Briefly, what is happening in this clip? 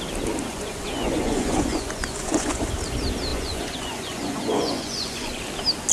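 Bushveld birdsong.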